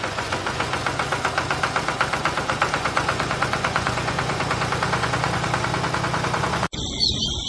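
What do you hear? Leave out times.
Birds chirping in many short calls, after a steady high-pitched tone broken by two sharp clicks.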